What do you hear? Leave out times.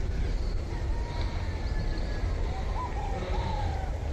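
Waterside ambience dominated by a steady low wind rumble on the microphone.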